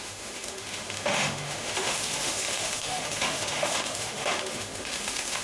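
Shallots and vermouth sizzling in olive oil in a frying pan, the crackle growing louder about half a second in. A couple of sharp clicks stand out, one about half a second in and one past the middle.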